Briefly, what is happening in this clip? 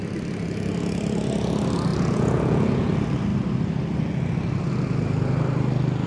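A motor engine passing by.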